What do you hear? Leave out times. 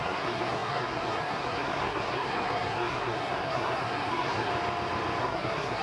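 Loud steady drone of running machinery in a ship's engine room, with a steady whine over it and no breaks or changes.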